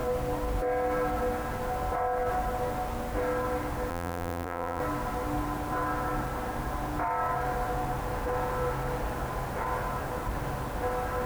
Soundscapes > Nature
Distant Church Bells with Nature/Urban Ambiance
Ambient recording capturing distant church bells ringing softly across a natural soundscape. Recorded on Zoom H4n Pro (stock mics)
rural, church, urban, ambiance, nature, countryside, cars, calm, distant, morning, bells